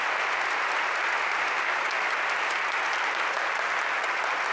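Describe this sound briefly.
Audience applauding.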